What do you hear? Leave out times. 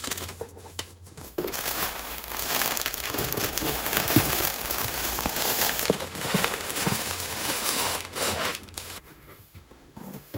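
Plastic packaging crinkling and rustling as bags of individually wrapped drip-coffee packets are handled and lifted out of a cardboard box.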